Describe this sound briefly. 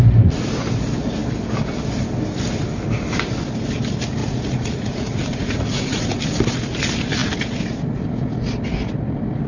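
Decorations and a canister being set back down on a granite kitchen countertop.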